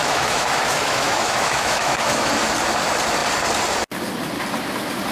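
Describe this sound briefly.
00 gauge model trains, among them a Lima Class 59 diesel model, running over the track.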